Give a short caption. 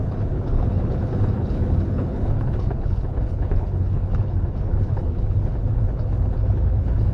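Camper van's engine running and tyres on the road, heard from inside the cab while driving slowly: a steady low hum with a few engine tones over road noise.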